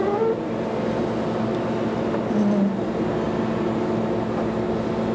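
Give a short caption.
Processing machinery running steadily, a slotted metal drum screen with sugary water and sawdust washing through it: an even mechanical noise over a constant low hum.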